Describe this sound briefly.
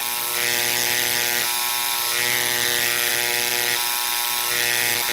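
Electric Dremel engraver buzzing steadily as its engraving tip cuts lettering through a paper label into a plastic battery case.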